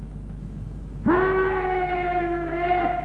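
A single voice holds one long, steady-pitched note for about two seconds, starting about a second in. A sharp thump follows near the end.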